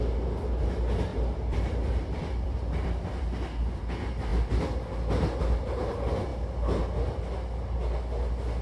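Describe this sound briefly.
Inside a Hankyu electric train car while it is moving: a steady rumble of wheels and running gear, with frequent clicks of the wheels over the track.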